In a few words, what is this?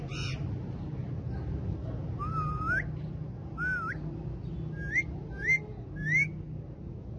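parakeet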